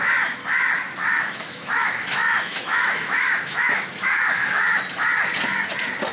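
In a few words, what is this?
crow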